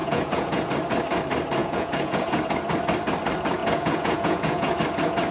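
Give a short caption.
CNY E960 portable embroidery machine stitching a design in embroidery mode: a fast, even chatter of needle strokes over a steady motor whine.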